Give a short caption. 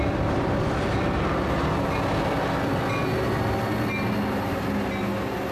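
Metra commuter train, a diesel locomotive pulling bilevel gallery cars, rolling past at close range and slowing to a stop at the station.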